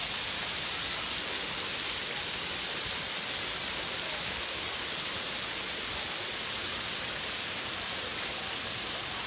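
Steady rushing hiss of fountain jets and water spraying and falling onto a splash-pad play structure.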